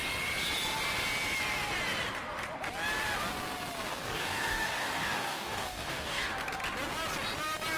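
Basketball sneakers squeaking on a hardwood gym floor, a string of short curving squeaks and longer drawn-out squeals, over crowd voices in the gym.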